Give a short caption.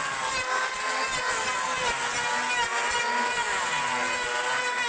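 Handheld electric wood planer running continuously and loudly.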